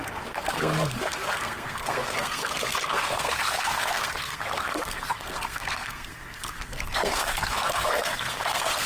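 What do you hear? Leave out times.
Hands splashing and sloshing through shallow muddy water and wet mud while groping for fish, in irregular bursts.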